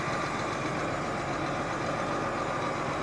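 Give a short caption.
John Deere tractor's diesel engine running steadily, heard from inside the cab, with a steady whine over the engine note.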